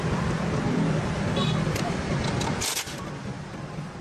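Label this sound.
impact wrench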